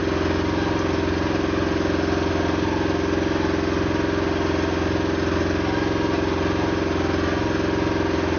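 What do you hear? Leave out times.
Petrol outboard motor on a small beach fishing boat idling steadily, with no change in revs.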